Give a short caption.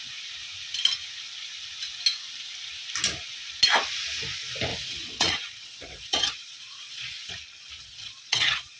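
Metal spoon stirring and scraping diced carrot and onion around a hot iron wok, with irregular knocks and scrapes against the pan.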